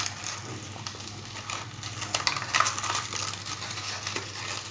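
Wilted, heat-softened banana leaves rustling and crinkling irregularly as a hand lifts and folds them back in a hot pan.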